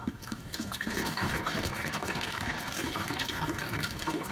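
Hot water pouring out of an upturned plastic soda bottle into a stainless steel sink, a steady splashing. The bottle is being emptied so that only hot water vapour is left inside before it is capped.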